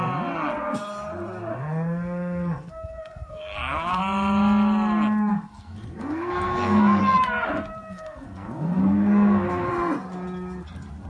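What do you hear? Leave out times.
Several young cattle mooing almost without pause, their calls overlapping.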